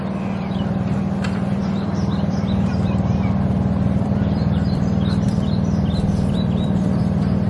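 A steady low engine drone, with small birds chirping in quick high series over it.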